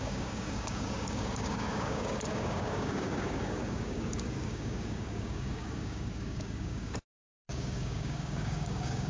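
Road traffic noise: a vehicle passes, swelling about two and a half seconds in and fading. After a brief gap of silence near the end, a low engine hum grows louder.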